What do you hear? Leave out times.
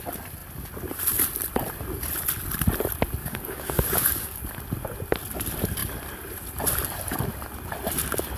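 Knee-high rubber boots sloshing and squelching step by step through mud and shallow water, with dry marsh grass brushing against them.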